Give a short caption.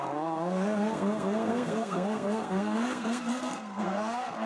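Hillclimb race car engine revving hard, its pitch climbing and dropping repeatedly through gear changes, with tyres squealing and skidding. The sound breaks off suddenly a few times.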